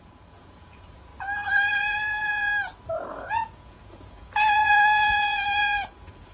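Cat meowing: two long, drawn-out meows of about a second and a half each, with a short rising chirp between them, and a third meow starting near the end.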